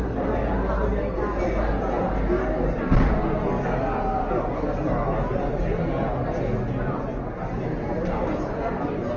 bologna, via mascarella 24, modo